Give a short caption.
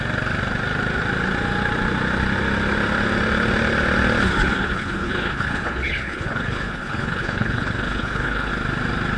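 Go-kart engine heard from on board the kart, running under load through a lap, with its pitch rising as it accelerates.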